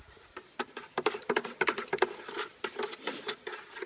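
Thin oil-based paint being stirred in a plastic bucket with a long stick: a dense, irregular run of wet clicks and knocks as the stick churns the paint and strikes the bucket, starting about a second in.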